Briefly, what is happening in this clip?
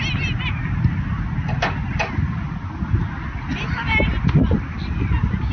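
Distant shouts and calls of youth soccer players across the field, short and high-pitched, over a steady low rumble of wind on the microphone.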